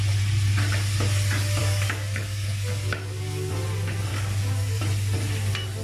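Ground meat sizzling as it sautés in a metal pot, with a wooden spoon stirring it and scraping and knocking against the pot from about half a second in.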